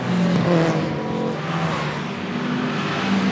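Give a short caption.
Historic race cars accelerating hard past one after another, their engines revving up and dropping back at a string of gear changes.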